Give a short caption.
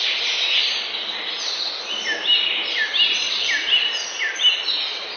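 Many birds calling at once: dense, overlapping high chirps and calls over a steady background hum.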